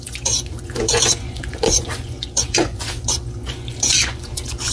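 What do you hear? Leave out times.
A spoon stirring beans in their cooking liquid, knocking and scraping against the side of a metal stockpot in irregular clinks.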